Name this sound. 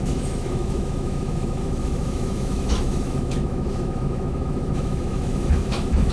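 bus engine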